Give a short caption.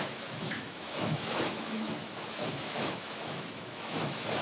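Swishing and rustling of a martial-arts sparring drill, repeated in an irregular rhythm: gi sleeves snapping with one-two punches and bare feet shifting on a wooden floor as the partner ducks and sways.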